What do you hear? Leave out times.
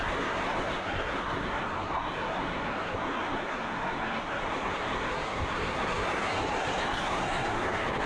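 Steady road traffic noise from a busy multi-lane city street.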